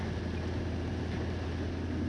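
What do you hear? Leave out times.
Tractor-drawn slurry injector at work.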